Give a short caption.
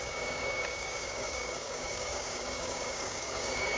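A 2TE116 twin-section diesel locomotive, with its 16-cylinder diesel engines working, hauls a train of tank cars towards and past the listener, its rumble and wheel noise growing steadily louder.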